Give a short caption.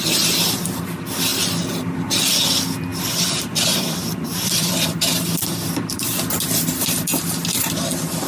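Hands rubbing and pressing a printed paper image flat onto a tray: quiet scratchy rubbing with many small taps and clicks, over a faint steady low hum.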